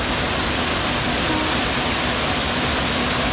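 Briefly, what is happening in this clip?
Water pouring over a stepped weir and crashing into the pool below, a loud, steady rush of white water.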